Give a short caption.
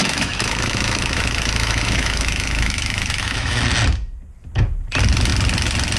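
Milwaukee M18 Fuel cordless impact wrench hammering on a bolt on setting 2, in three long bursts with short pauses between; the last burst carries a steadier whine. Setting 2 is too powerful for a wheel-stud-size bolt, which the user suspects has stripped its threads.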